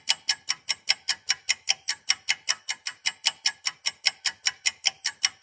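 Fast, even ticking, about five sharp ticks a second, like a clock or timer.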